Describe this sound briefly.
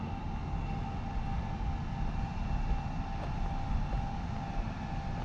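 Tractor engine running steadily under load, with a steady whine over a low rumble.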